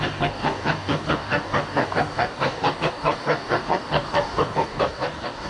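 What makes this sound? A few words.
steam locomotive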